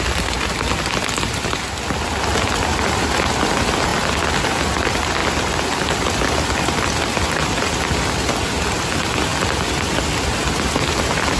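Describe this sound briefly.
Steady rain falling, with many separate drops ticking close by.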